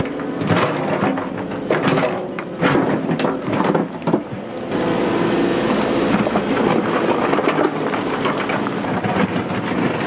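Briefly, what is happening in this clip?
Excavator at work on rock and soil.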